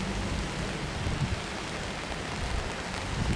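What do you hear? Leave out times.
Steady rain hiss, with an uneven low rumble underneath.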